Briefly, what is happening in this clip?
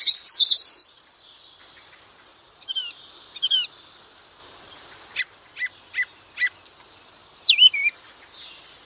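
Songbirds singing: separate phrases of short chirps, quick runs of repeated notes, slurred whistles and trills, with short quiet gaps between phrases.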